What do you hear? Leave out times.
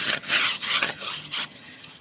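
Sandpaper on a hand sanding block rubbed over hardened masonry filler on a concrete fence post in quick back-and-forth strokes, shaping and blending the repair.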